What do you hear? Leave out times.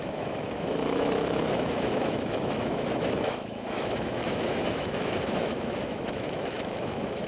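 KTM 620 LC4 single-cylinder four-stroke motorcycle engine running under way.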